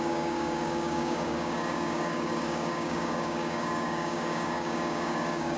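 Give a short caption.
Prochem Performer 405 truck-mount carpet cleaner running steadily: its Nissan A15 four-cylinder engine drives the Sutorbilt vacuum blower and Cat high-pressure pump with an even machine hum.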